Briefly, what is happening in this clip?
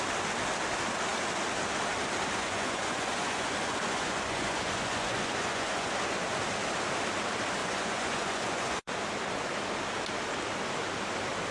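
Steady rush of floodwater in a normally dry rambla (gully) running as a river after torrential rain.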